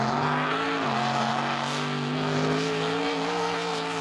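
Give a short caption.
Mud truck's engine revving hard as it spins its big tires through the dirt.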